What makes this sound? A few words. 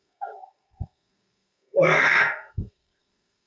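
breathing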